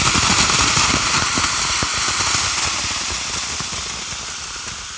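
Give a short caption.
Firework fountain (Boomin' Bulldog "Blue Fish") spraying sparks with a continuous crackling hiss.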